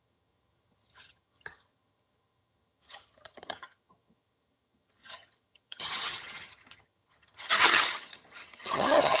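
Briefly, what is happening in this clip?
Hands handling small plastic items and packaging.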